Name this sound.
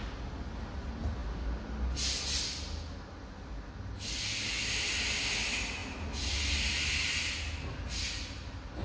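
air hiss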